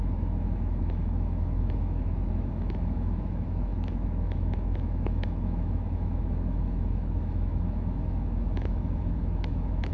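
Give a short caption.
Car idling, heard from inside the cabin: a steady low rumble.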